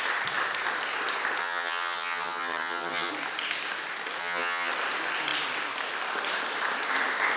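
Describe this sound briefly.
Audience applauding.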